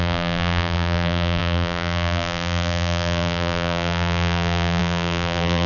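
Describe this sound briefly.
Diesel tractor engine running close by, a steady low hum under a wash of noise.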